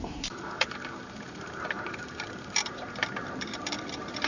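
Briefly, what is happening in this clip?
Light clicks and taps of metal parts and hand tools being handled while the pump housing and lower leg of a small outboard are put back together.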